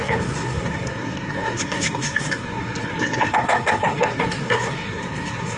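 Desi golden Misri chickens clucking. A short call comes at the very start, and a quick run of about half a dozen loud clucks comes a little past halfway.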